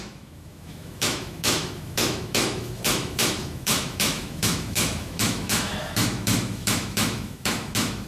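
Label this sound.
massage mallet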